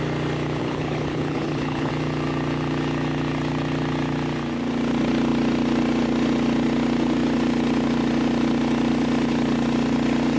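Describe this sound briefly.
Engine of a Norwood LumberMate LM29 portable bandsaw mill running steadily as the band blade cuts along a beech log, its pitch shifting a little with load.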